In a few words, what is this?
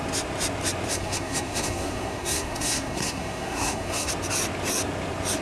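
pencil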